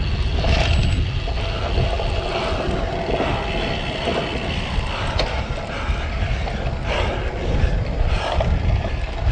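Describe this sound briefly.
Cyclocross bike ridden at race pace: wind rushing over the microphone, with tyre noise and the rattle and knocks of the bike over rough ground.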